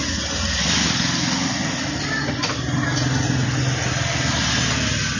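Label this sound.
motorcycle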